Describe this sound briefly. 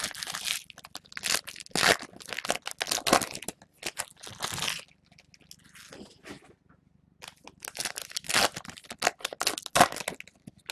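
Football card packs being torn open by hand: irregular tearing and crinkling of the wrappers as cards are pulled out.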